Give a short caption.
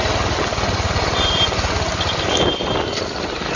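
Motorcycle engines running while riding through city traffic, mixed with road and wind noise on the phone's microphone.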